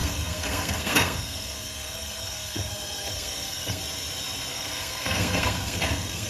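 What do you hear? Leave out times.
Copper-wire rolling ball sculpture running: half-inch steel balls rolling and rattling along the wire tracks with sharp clicks, over a steady mechanical running sound.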